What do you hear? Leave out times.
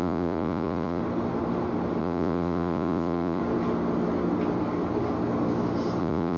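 JR West 113 series electric train running at steady speed, heard from inside the front car: a continuous running rumble with a steady multi-tone hum.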